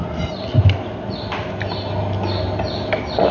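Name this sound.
bird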